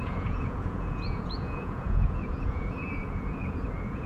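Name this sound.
songbird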